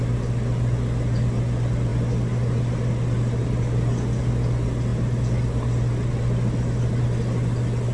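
Steady low hum with a faint even hiss of background room noise, unchanging throughout, with no distinct sounds.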